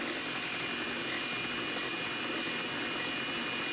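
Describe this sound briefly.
Hamilton Beach electric hand mixer running at speed 3, its beaters whipping heavy cream and cocoa powder in a glass bowl: a steady, loud whirring motor whine.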